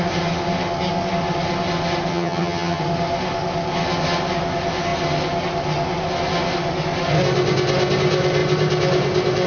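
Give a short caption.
CNC-converted RF-45 clone milling machine running a warm-up program, its axis drive motors moving the table.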